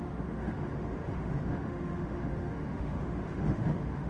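Running noise of a Yokohama Municipal Subway 3000R train heard from the cab, played in reverse: a steady rumble of wheels on rail, with a sharp click right at the start and a couple of knocks about three and a half seconds in.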